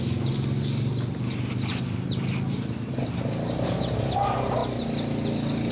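Chickens clucking, with one louder call about four and a half seconds in, over a steady low hum.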